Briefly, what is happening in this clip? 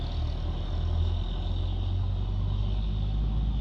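Heavy truck engine running.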